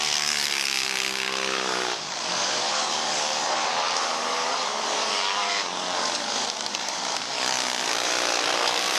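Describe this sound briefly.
A pack of racing ATV engines running at high revs as the quads lap a dirt oval, several pitches overlapping and rising and falling as riders back off into the turns and accelerate out.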